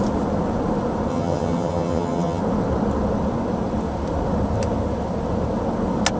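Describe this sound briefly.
Steady road and engine noise of a car driving at highway speed, heard from inside the cabin.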